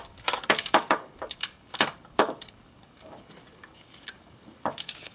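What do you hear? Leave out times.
Sharp, irregular metallic clicks and clinks of hand tools and bolts as the new water pump is bolted down on the Ford 2.0 engine.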